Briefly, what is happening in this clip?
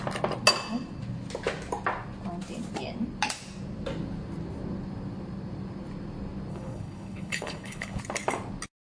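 A metal fork beats eggs with blanched long beans in a ceramic bowl, making rapid clinks against the bowl.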